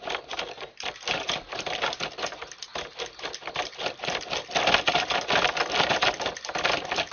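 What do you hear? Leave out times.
Toy fighting robots' small geared motors and plastic arms and bodies clattering in a fast, continuous rattle as they punch, with a few brief pauses.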